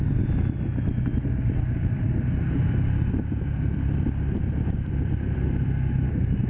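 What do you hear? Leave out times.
Can-Am Commander 1000 side-by-side's V-twin engine running under way on a gravel road, heard from inside its open cab over steady ride noise.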